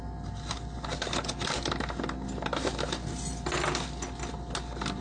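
Crinkling and small clicks of a hand and scoop working in a plastic pouch of seeds, with a sharper clack about one and a half seconds in and another cluster near four seconds.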